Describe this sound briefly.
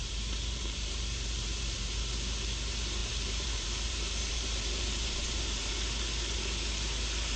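Fried fish pieces and pineapple slices sizzling steadily in a hot frying pan as sweet chili sauce is poured in, over a steady low hum.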